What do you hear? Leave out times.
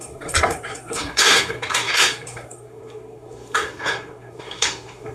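Irregular clicks and knocks of plastic and metal parts as a wheel is fitted to the base of a chicken plucker during assembly.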